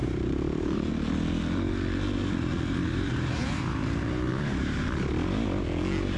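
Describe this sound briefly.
Off-road motorcycle engine running hard and revving under a race start, with clatter and rough wind noise.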